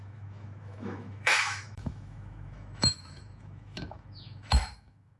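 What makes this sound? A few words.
metal knocking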